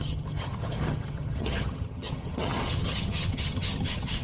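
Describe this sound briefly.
Trigger spray bottle misting water onto a headlight lens.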